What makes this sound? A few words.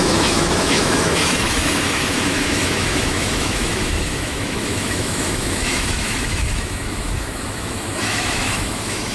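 freight train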